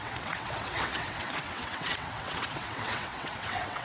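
Footsteps of a person walking on a dirt path strewn with fallen leaves, faint irregular steps over a low outdoor hiss.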